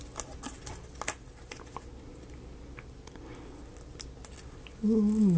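Scattered light clicks and ticks from tiny paper pages of a miniature book being separated and folded by hand. Near the end comes a louder hummed 'hmm' from a man, falling in pitch.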